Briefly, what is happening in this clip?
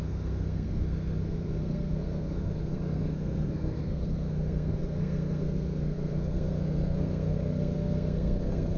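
Yamaha MT-07's 689 cc parallel-twin engine through a Yoshimura exhaust, running under way on the road.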